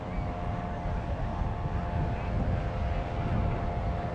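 A steady engine drone holding one pitch, over a dense low rumble.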